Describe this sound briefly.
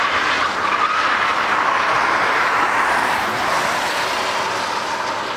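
Sedan drifting on a wet highway: the engine revs up with rising pitch while the tyres hiss and squeal as the car slides.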